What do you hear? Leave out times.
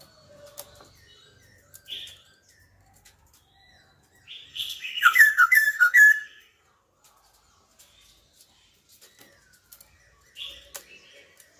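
Black-throated laughingthrush singing: a quick stuttering run of notes.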